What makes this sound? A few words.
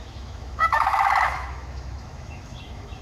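crane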